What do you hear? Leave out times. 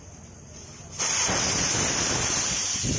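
Air hissing out through the valve of a Honda Activa's tubeless scooter tyre as it is deflated.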